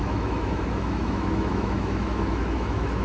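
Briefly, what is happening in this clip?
Steady low machine hum with several constant low tones in an enclosed parking garage.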